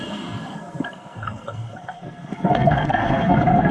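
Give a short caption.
Scuba diver breathing through a regulator underwater: a hissing inhale.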